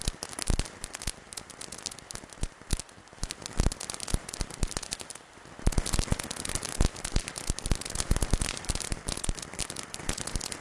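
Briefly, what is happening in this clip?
Fireworks spraying sparks right over and onto the camera: a dense, continuous crackling and popping.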